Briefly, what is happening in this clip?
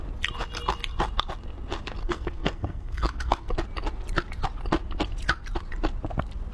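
Frozen matcha milk-powder ice being bitten and chewed close to a clip-on microphone. It makes an unbroken run of sharp crunches and cracks as the ice breaks between the teeth.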